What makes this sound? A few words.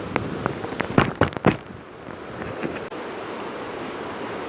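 ocean surf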